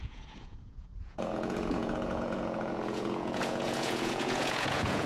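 A chainsaw starts in abruptly about one and a half seconds in and runs steadily, growing louder and harsher near the end as it is worked on deadwood.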